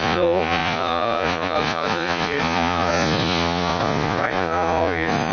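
A man talking over a steady hum of road traffic and vehicle engines.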